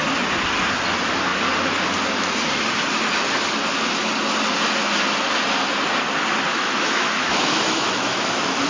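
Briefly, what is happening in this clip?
Heavy rain falling steadily in a thunderstorm downpour: an even hiss.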